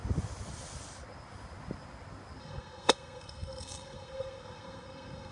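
A practice golf bunker shot: a single sharp strike of the club into the sand about three seconds in, with soft thuds of shuffling feet in the sand near the start. A faint steady high insect tone runs underneath.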